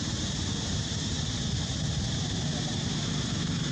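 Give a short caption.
Steady, unbroken drone of insects, high-pitched, over a low background hum.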